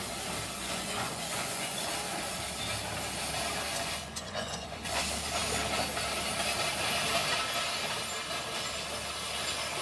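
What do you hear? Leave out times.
Keihatsu 921C 20-ton hydraulic crawler excavator at work: its diesel engine running steadily under load while the bucket drags and scrapes across gravel, with rattling and clanking from the machine and stones.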